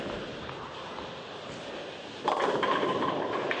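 Tenpin bowling ball landing on the lane with a light knock, rolling for about two and a half seconds, then crashing into the pins, which clatter and rattle for over a second. The ball hit the pocket light and did not carry, leaving one pin standing.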